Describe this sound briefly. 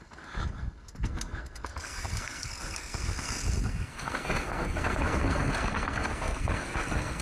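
Mountain bike riding a rough trail: tyres rolling over stones and the bike rattling, with wind rumbling on the microphone.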